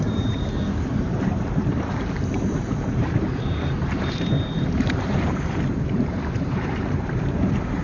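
Steady wind buffeting the microphone over the low rumble of a boat trolling on a lake.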